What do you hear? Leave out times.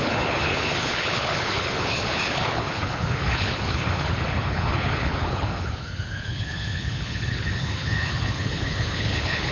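Jet airliner engines at takeoff power, in three edited shots. First an Airbus A321's steady, loud jet noise with a deep rumble on its takeoff roll.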